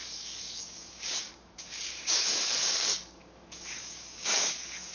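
ORS Olive Oil Wig Grip spray can hissing in about four bursts of varying length, with short gaps between them.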